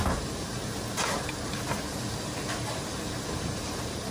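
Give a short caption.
Light clicks and knocks of wooden chopsticks against a metal plate as slices of roast pork are arranged, with other scattered kitchen knocks over a steady low hum.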